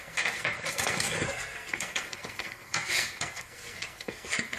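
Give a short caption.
Irregular plastic and metal clicks, knocks and rattles as the plastic front panel of a PC tower is pulled free of the steel case and its cables are unplugged.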